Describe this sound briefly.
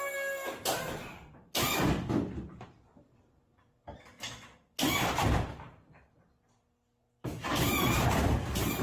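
Lowrider hydraulic suspension on a 1991 Chevy S10 being switched up and down.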